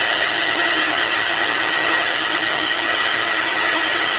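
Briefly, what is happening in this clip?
Wire brush wheel spinning on an electric motor's shaft, cleaning small rusty metal parts held against it: a steady scratchy hiss with a steady high whine.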